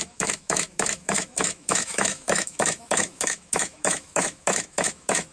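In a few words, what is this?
knife chopping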